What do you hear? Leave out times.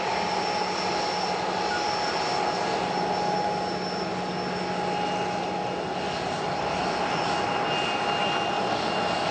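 Embraer ERJ-145's twin rear-mounted Rolls-Royce AE 3007 turbofans at taxi power as the jet taxis close by: a loud, steady jet rush with several high, steady whining tones over it.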